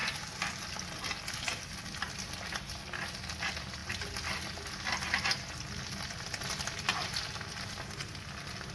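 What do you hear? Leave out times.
Two beaten eggs sizzling steadily in hot oil in a metal frying pan. A metal spoon scrapes and taps against the pan again and again as the eggs are broken up and stirred into scrambled egg.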